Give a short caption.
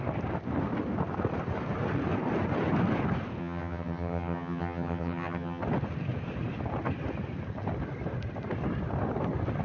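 Wind buffeting the microphone: a loud, steady rush of noise with no speech.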